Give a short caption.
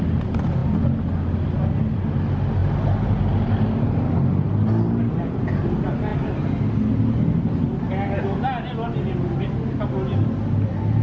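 City street traffic: a vehicle engine running steadily close by.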